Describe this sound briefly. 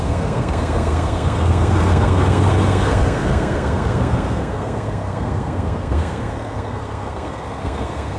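Yamaha Ténéré 250's single-cylinder four-stroke engine running under way on a dirt track, its revs rising and falling with the throttle.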